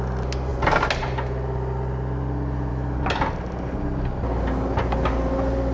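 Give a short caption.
John Deere 333G compact track loader's diesel engine running steadily under load as its tree puller grips and pulls a fence post, with a higher whine coming and going.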